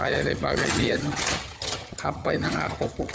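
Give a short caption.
A man's low, drawn-out vocal sounds, not words, in two stretches.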